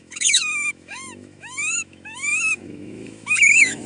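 An infant monkey giving a run of short, high-pitched cries, each rising and falling in pitch, about one every half second.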